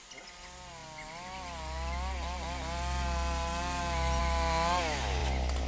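Chainsaw running under load, its engine pitch dipping and recovering as it cuts, then dropping away about five seconds in. A low steady hum runs underneath.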